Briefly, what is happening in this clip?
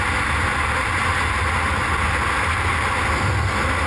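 Yamaha SuperJet stand-up jet ski engine running, its pitch rising and falling as the ski gets under way.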